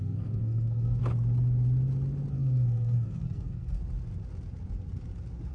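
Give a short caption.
Dodge Charger R/T's 5.7-litre Hemi V8 heard from inside the cabin, pulling away from a stop with its exhaust valves closed in eco mode.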